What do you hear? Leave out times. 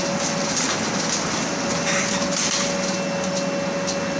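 Inside a MAN 18.240 single-deck bus on the move.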